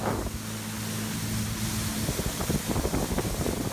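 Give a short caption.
Motor cruiser under way, its Yanmar 6LPA six-cylinder turbo-diesel running with a steady low hum beneath heavy wind on the microphone and water rushing along the hull.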